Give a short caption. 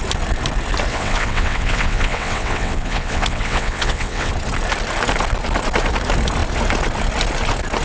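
Mountain bike ridden over a rough gravel trail: tyres running over stones with a continuous dense rattle of small knocks, over a steady low rumble of wind on the camera microphone.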